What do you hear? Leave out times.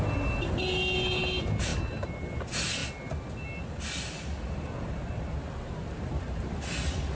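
Diesel engine of a tractor-trailer working hard as it reverses up a slope.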